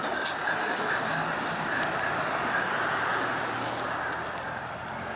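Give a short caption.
City bus diesel engines running in street traffic.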